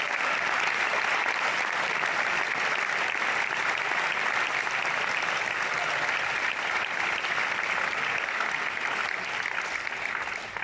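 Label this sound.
audience applause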